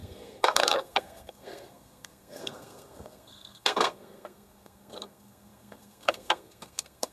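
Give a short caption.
Metal hand tools clinking and knocking in a car's engine bay as a hammer and screwdriver are handled around a seized fuel-distributor screw.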